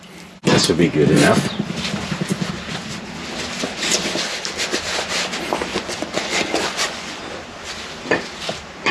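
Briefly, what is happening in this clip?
Handheld gas blowtorch heating a water pump drive gear in a vise so it can be pressed onto the pump shaft. After a couple of clicks.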